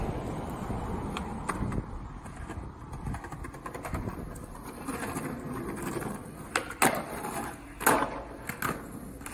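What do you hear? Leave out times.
Skateboard wheels rolling over rough asphalt and concrete sidewalk, a steady rumble.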